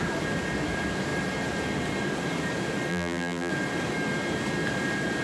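Rapids-ride roller conveyor lift running under a round raft: a steady mechanical drone with a constant high whine through it.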